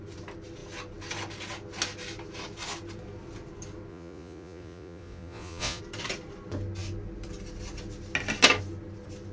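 Scissors snipping through a paper template in a series of short, sharp clicks, with paper rustling and handling sounds, over a steady low hum. A louder clatter comes about eight and a half seconds in.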